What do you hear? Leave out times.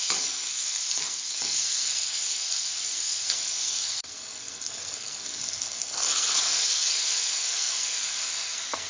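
Chopped onions, tomatoes and peas frying in hot oil in a steel pot.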